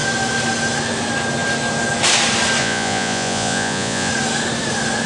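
Steady background machine hum with a high whine from workshop machinery, with a brief hissing rush about two seconds in.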